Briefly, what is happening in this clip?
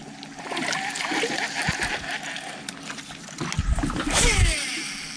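Baitcasting rod and reel being cast.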